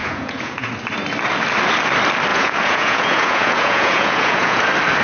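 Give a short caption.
Audience applause.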